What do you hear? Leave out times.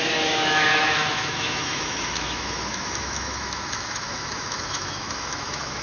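H0-scale model trams running on the layout.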